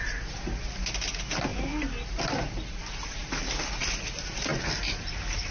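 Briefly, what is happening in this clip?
Scattered light knocks and clicks of a PVC water pipe being handled and pressed into place against a wall.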